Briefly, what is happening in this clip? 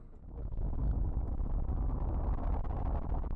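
Steady low road and engine rumble of a car, picked up by a dashcam inside the cabin.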